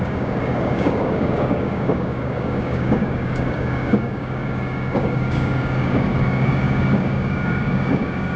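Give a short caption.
Interior running sound of a JR Shikoku N2000 series diesel tilting express: the diesel engines drone under a steady wheel and rail noise.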